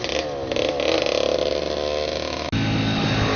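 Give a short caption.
Four motorcycles ride past in turn through a tight bend. Each engine's note rises and falls as the bike accelerates and goes by. The sound cuts abruptly from one bike to the next.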